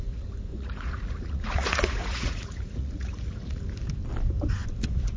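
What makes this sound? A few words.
fish splash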